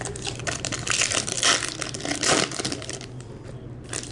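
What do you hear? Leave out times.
Foil wrappers of Topps Chrome baseball card packs crinkling and tearing as packs are ripped open and handled, in repeated irregular bursts.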